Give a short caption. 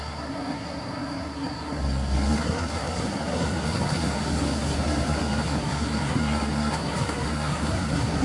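Rice harvesting machine's engine running steadily under load.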